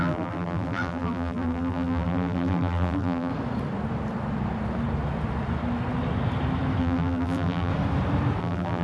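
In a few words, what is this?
crow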